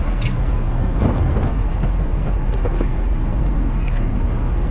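Mini excavator's diesel engine running steadily as it drives up steel ramps onto the back of a tipper truck, with a few short knocks from the tracks and ramps.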